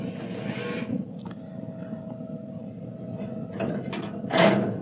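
Handling noise as smoked pork rib racks are lifted off a pellet grill's grate and piled onto a steel platter: rustling and scraping, a few light clicks, and a brief louder noise near the end. A faint steady hum runs beneath.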